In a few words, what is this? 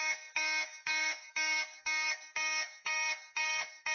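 fire alarm horn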